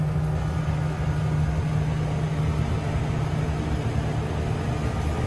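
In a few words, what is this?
exhaust fan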